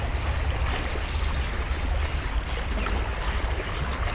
pier, Novigrad, Croatia - still poem
variation on Lepa Vida